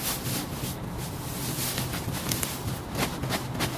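Irregular crackling and rustling of dry pampas grass being pulled and cleared by gloved hands, with a faint low hum underneath.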